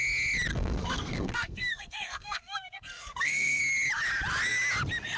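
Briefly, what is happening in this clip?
Two young women screaming as the Slingshot ride launches them: three long, held, high-pitched screams.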